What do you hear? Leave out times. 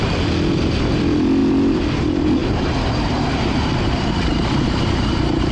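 Off-road motorcycle engine running hard along a trail, its revs rising and falling again and again as the throttle is rolled on and off, under a loud, rough noise that never lets up.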